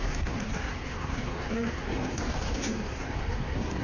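A flock of domestic pigeons cooing softly here and there, with a few faint clicks.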